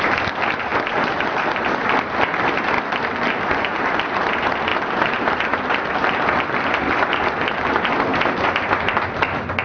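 Audience applause: many people clapping steadily, fading out shortly before the next speaker begins.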